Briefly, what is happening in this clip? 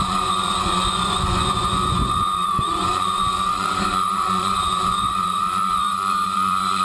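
Tricopter's electric motors and propellers whining steadily, heard close from a camera mounted on the craft, the pitch wavering slightly as the throttle changes.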